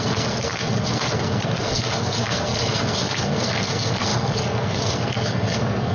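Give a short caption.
Pepper mill grinding peppercorns: a dense, irregular run of crunching clicks.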